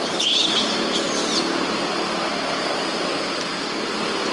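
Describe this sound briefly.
Steady hiss of outdoor background noise.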